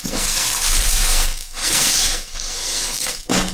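Black plastic wrapping rustling and crinkling as a heavy wrapped box is handled and lifted, with a dull bump about a second in and a sharp knock near the end.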